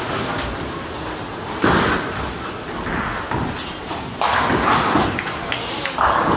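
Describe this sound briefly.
Bowling alley din.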